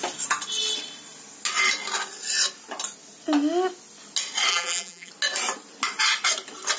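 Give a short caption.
A metal slotted spoon scrapes and clinks against an aluminium pressure cooker as fried cashews and almonds are scooped out of the ghee and dropped into a steel bowl. The sharp scrapes and clinks come again and again.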